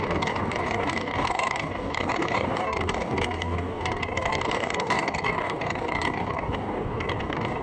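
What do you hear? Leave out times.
Mountain bike rolling across a bridge deck of steel track strips over timber planks: steady tyre and road noise with constant small clicks and rattles.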